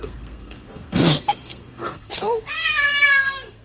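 A domestic cat meowing: a short call, then one long meow that drops in pitch at the end. A short, loud, sharp sound comes about a second in.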